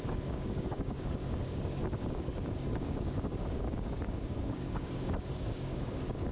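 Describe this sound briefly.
Outboard motor of a Gheenoe LT25 skiff running steadily as the boat travels over the water, with wind buffeting the microphone.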